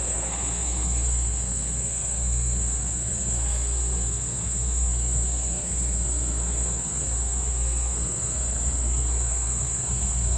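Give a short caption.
A steady, high-pitched insect chorus of summer crickets or katydids.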